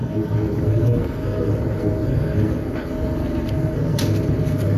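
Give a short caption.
An Amul butter carton being opened by hand: cardboard and paper wrapper tearing and crinkling in scattered clicks.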